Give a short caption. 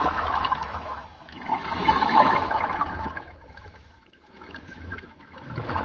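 Scuba diver breathing through a regulator underwater.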